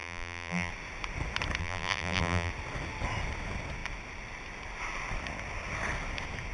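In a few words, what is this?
wind noise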